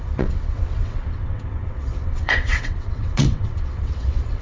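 Sharp clicks and taps of plastic card holders and cardboard being handled, about four in all, the loudest about halfway through, over a steady low hum.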